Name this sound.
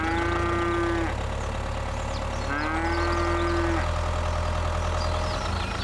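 cow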